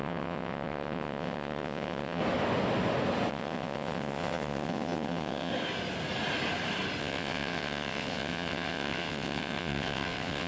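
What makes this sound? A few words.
passenger train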